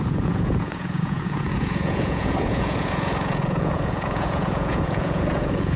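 Motorcycle engine running steadily while riding, under a steady rush of wind and wet-road noise.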